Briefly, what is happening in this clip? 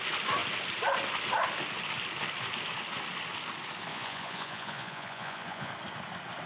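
Outdoor ambience.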